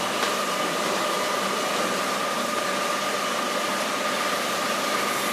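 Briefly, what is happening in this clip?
Steady machine hum with a high whine over an even hiss, unchanging throughout.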